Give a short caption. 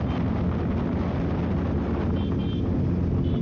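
Motorcycle engines running loudly, their pitch rising and falling with the throttle.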